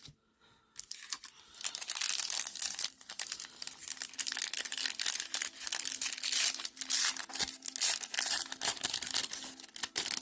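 Foil wrapper of a Topps trading-card pack crinkling and tearing as it is pulled open by hand. It is a run of crackly rustles that starts about one and a half seconds in.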